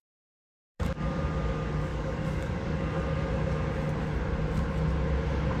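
Steady low mechanical hum and rumble of background noise. It cuts out completely for about a second just after the start, then carries on, with a few sharp clicks near the end.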